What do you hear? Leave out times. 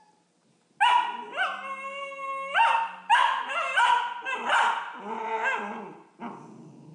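Two Tibetan terrier puppies squabbling: a few faint whimpers.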